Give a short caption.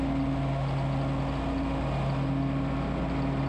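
John Deere 648R stand-on mower running steadily while mowing and mulching leaves.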